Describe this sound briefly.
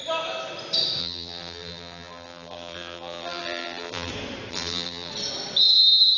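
A basketball bouncing on a hardwood gym floor, several separate thuds echoing in the hall.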